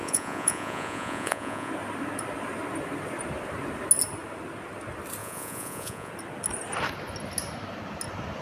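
A few short, sharp metallic clinks, scattered irregularly, over a steady low hiss.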